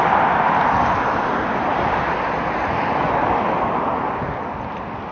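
Road traffic passing on a multi-lane street: a steady rush of car tyres and engines, easing off slightly near the end.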